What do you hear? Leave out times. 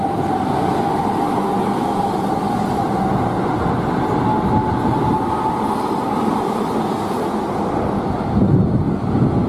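Keihan 8000 series electric train running past on its track.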